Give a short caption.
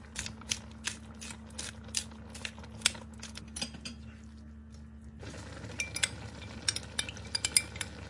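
A metal spoon clinking and scraping against a frying pan while seasoning and stirring a simmering vegetable gravy, in bursts of sharp clicks over a steady low hum.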